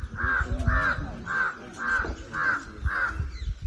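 Crow cawing in a steady series of short, harsh caws, about two a second, stopping a little before the end, with a low rumble underneath.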